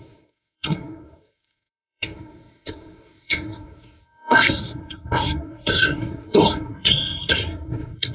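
An eating utensil clinking and scraping against a dish while noodles are eaten. The sharp, briefly ringing taps come a few at a time at first, then faster and louder from about halfway through.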